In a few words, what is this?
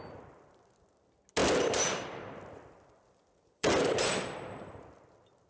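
rifle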